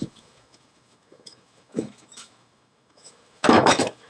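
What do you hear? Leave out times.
Small metal parts of an antique Hypress blower being handled and worked with a flat screwdriver on a wooden bench: scattered clinks, clicks and knocks.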